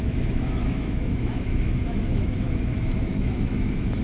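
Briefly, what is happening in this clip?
Cabin running noise of an MTR Tung Chung line CAF train at speed: a steady rumble of wheels on track with a faint steady hum through it.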